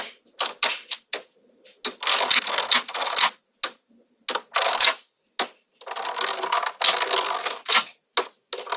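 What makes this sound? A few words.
magnetic balls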